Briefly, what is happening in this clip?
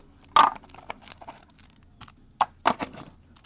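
Trading-card box being opened and its foil pack wrapper handled: a string of short crinkles, rustles and taps.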